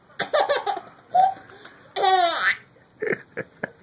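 Baby laughing in bursts: a run of quick laughs about half a second in, then a long high-pitched squealing laugh a little past two seconds, with short laughs near the end.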